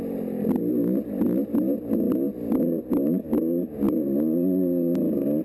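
Big-bore Yamaha YZ125 two-stroke single-cylinder engine revving up and down in quick repeated bursts, about two a second, as the dirt bike is ridden along a rough trail. Sharp knocks and clatter sound through it.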